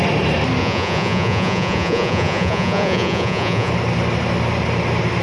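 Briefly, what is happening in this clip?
Steady engine and road noise heard inside a moving city bus, with a low rumble and a faint wavering whine.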